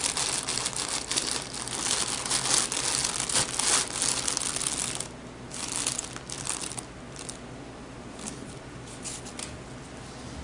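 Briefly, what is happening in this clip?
A vinyl cat play tunnel crinkling and rustling as a hand shakes it and a cat plays in it. The noise comes in bursts.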